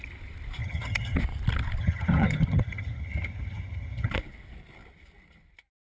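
Handling noise as a fish is hauled over the side of a small fishing boat: a low rumble with a series of sharp knocks and bumps against the hull. It fades, then cuts off abruptly about six seconds in.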